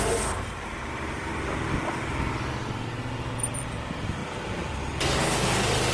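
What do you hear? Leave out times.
Kohler engine of a Woodland Mills HM126 band sawmill running under load as the blade is pushed through a live oak log.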